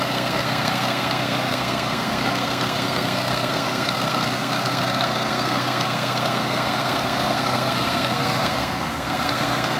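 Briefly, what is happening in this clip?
An engine running steadily at one constant speed, a continuous drone with no change in pitch.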